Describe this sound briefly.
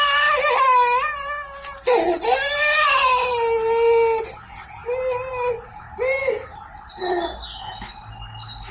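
A toddler crying.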